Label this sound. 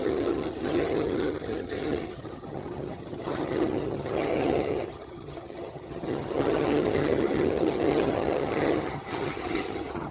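snowboard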